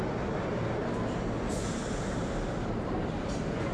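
1930s BMT Standard subway train running, a loud steady rumble of wheels and motors, with a short hiss of air about two seconds in.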